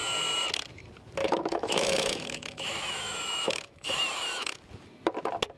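Milwaukee M18 cordless impact wrench run in about four short bursts on a car wheel's lug nuts, removing them. Each burst ends in a falling whine as the motor spins down, with a few clicks near the end.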